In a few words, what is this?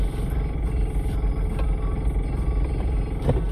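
car horn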